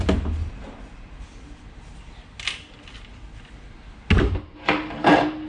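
Plastic back cover of a flat-screen TV being pried loose and lifted off: a soft knock, a sharp click, then three loud knocks and clatter near the end as the panel comes away and is handled.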